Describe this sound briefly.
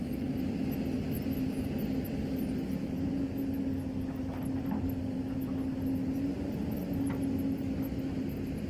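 Hyundai crawler excavator's diesel engine running steadily while the bucket digs into the hillside, a constant hum whose pitch lifts slightly a couple of times as the hydraulics work. A few faint ticks of soil and stones are heard.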